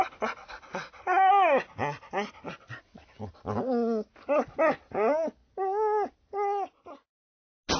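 A dog whimpering and yipping in a string of about a dozen short, whiny calls. There is a longer call about one and a half seconds in that falls in pitch.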